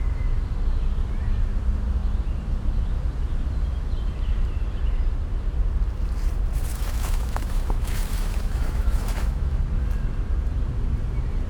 slow walk through the nice garden landscape between Beermanstr. and Kieffholzstr., along a newly build strange sanctuary for lizards. never sen one here before though.
Sonic exploration of areas affected by the planned federal motorway A100, Berlin.
(SD702, DPA4060 binaural)
17 May 2013, 16:40